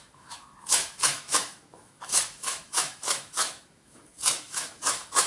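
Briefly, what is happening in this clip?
Kitchen knife chopping fresh green herbs on a wooden cutting board.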